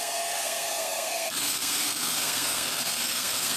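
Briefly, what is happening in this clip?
Kärcher spray-extraction carpet cleaner.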